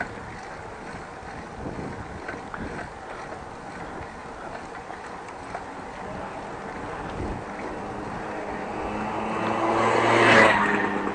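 Wind noise on the microphone during a bicycle ride, with a motor vehicle coming up and passing close by. Its engine hum grows louder over several seconds, peaks about ten and a half seconds in, then starts to fade.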